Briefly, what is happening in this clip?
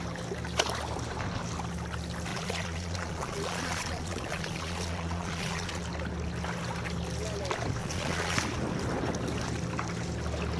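Sea kayak paddle strokes splashing and water lapping against the hull.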